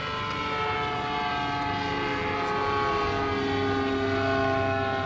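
A radio-controlled model airplane's internal-combustion engine running steadily in flight. Its propeller drone falls slowly in pitch.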